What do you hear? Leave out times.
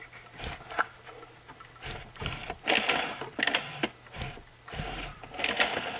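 Honda EU2000i generator's small four-stroke engine being turned over slowly by hand toward top dead center on the compression stroke: a string of short mechanical whirs and clicks.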